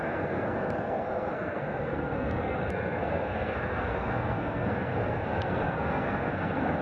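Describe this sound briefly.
Jet engines of taxiing airliners running, a loud, steady, continuous rush.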